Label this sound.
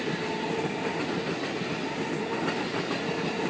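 passenger train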